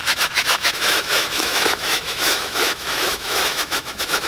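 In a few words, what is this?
shoe brush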